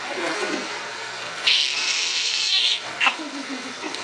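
Newborn baby crying in short high-pitched wails, the loudest lasting about a second from near the middle.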